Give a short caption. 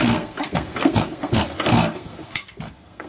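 Sundial 2 HP stationary engine being turned over by hand at its flywheel, firing irregularly in sharp pops and knocks as it tries to start.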